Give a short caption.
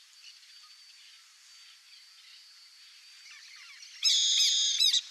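Bird calls.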